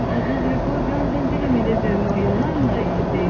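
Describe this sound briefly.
Steady road and engine noise inside a moving car, with voices talking over it.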